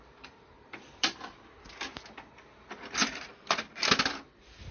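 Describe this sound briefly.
A series of irregular clicks and knocks from handling and moving about, a dozen or so short sharp sounds.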